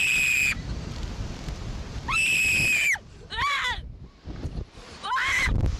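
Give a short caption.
Slingshot riders screaming as they are flung into the air.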